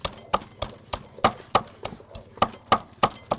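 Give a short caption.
Cleaver chopping fresh red chillies on a wooden chopping board.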